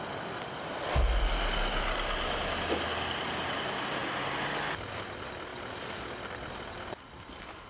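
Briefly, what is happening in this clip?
Road vehicles driving past close by, engine and tyre noise.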